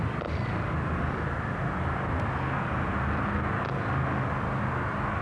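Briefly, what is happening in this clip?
Steady open-air background rumble and hiss over a parade ground, with two short sharp knocks.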